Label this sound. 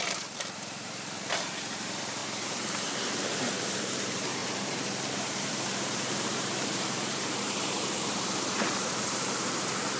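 sluice water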